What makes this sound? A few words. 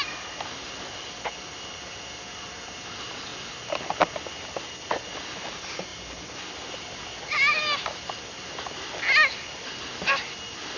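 call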